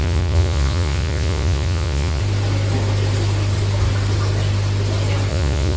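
Aquarium pump humming steadily under a constant hiss of bubbling, aerated tank water, with a few faint knocks.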